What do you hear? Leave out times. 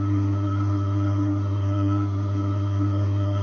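Tormek T-2 Pro knife sharpening machine's electric motor running with a steady low hum.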